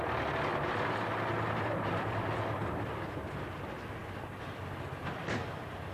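A van's engine and tyres on a wet road as it pulls slowly away, loudest at first and fading, over a steady low hum. There is one sharp click about five and a half seconds in.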